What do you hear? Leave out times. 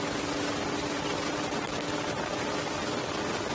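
Mercury Racing 300 outboard motor running at full throttle, pushing a speedboat from about 35 to over 100 mph. Its note climbs gradually in pitch under a steady rush of wind and spray.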